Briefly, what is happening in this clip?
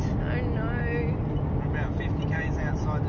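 Steady low road and engine rumble heard from inside a moving car's cabin, with a few brief, indistinct voice sounds coming and going over it.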